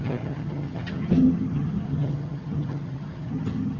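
Irregular low rumbling and a few sharp clicks from a live microphone being handled and carried on its stand, over a steady low electrical hum.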